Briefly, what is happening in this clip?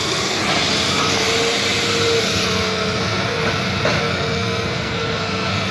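Heavy earth-moving machinery's diesel engine running steadily with a constant hum.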